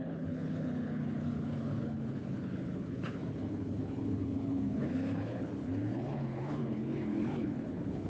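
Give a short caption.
Dirt late model race car engines running at low speed, their pitch rising and falling as the cars rev up and roll under caution.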